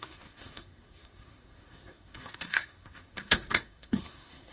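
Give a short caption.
Folded paper rustling and crinkling in scattered short crackles as hands crease and shape a paper airplane.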